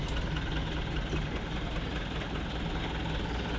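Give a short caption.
Truck engine running.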